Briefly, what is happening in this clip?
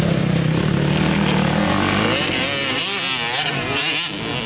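Dirt bike engines racing on a motocross track, revving up and down as the bikes pass, with two brief dropouts where the sound cuts out.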